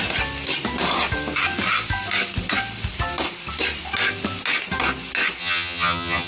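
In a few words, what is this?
stir-frying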